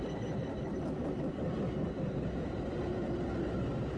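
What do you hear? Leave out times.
The tail end of a freight train rolls past.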